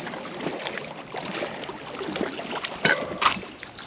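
Wind and lake water washing around a pier, an even rushing noise, with two sharp clicks about three seconds in, half a second apart.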